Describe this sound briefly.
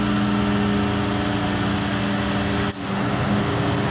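Mobile crane's diesel engine running steadily while hoisting a load.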